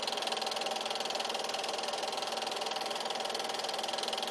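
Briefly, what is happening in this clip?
8mm film projector running: a steady mechanical whir with a constant hum, unchanging in level.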